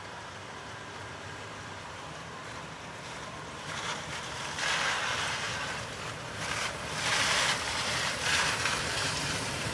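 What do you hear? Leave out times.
A vehicle passing on a wet dirt road.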